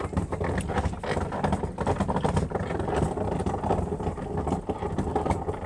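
A boat's inboard engine running loudly and steadily with a fast, even clatter, heard from the wheelhouse while the helmsman manoeuvres the boat alongside the quay.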